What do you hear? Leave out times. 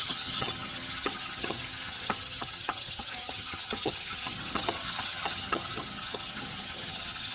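Shiitake mushrooms, shallots and garlic sizzling in hot oil while being stir-fried with a wooden spatula, with frequent light scrapes and clicks of the spatula against the pan. The aromatics are being fried until fragrant and the mushrooms soften.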